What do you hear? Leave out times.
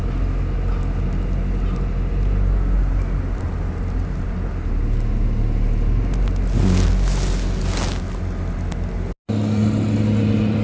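The engine of a large marina boat-handling forklift running: a low rumble with a steady hum.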